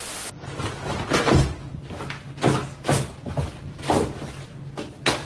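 A brief burst of TV static, then about six dull thuds at uneven intervals: a head knocking back against a wooden door.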